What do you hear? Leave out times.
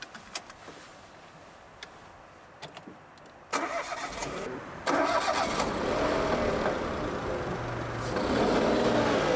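A sharp click and a few lighter clicks.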